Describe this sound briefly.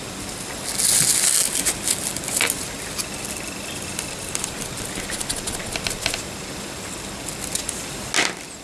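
Light scratches, taps and rubs of close-up painting work on a small plastic model part.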